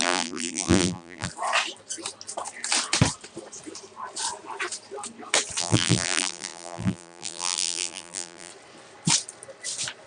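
Crinkling and rustling of a trading-card pack wrapper and the cards inside being handled and flipped through, in a run of short, irregular scratchy bursts.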